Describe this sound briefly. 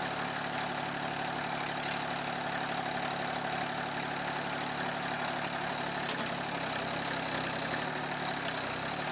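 Rural King RK24 subcompact tractor's engine running steadily at idle, with a few light clicks.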